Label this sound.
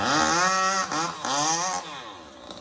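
chainsaw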